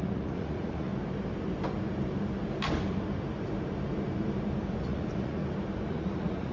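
Class 350 electric multiple unit standing at the platform with a steady hum. A single sharp bang like a door closing comes about two and a half seconds in, with a fainter click just before it.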